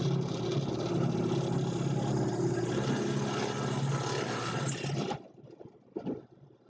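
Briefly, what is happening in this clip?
Benchtop drill press running with a steady motor hum while boring into a block of pine with a spade bit.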